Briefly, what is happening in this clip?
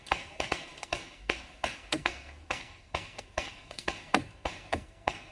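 Paintball markers firing.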